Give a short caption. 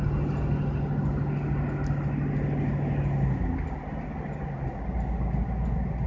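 Car running along a highway, heard from inside the cabin: a steady engine drone over tyre and road noise.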